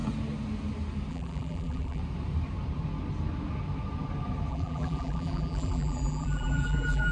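Inside a rubber-tyred Alstom NS-93 metro car: a steady low rumble of the train. Near the end a thin, high, steady whine comes in over it as the sound grows a little louder.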